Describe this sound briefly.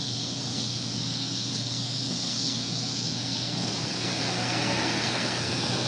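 Insect chorus: a steady high-pitched buzzing over a steady low hum.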